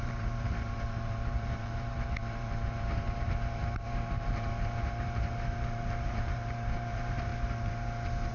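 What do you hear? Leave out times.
Motorboat engine throttling up to pull a water skier up out of the water.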